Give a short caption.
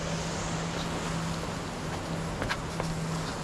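A boat's engine running at a steady, even pitch under a wash of wind and sea noise.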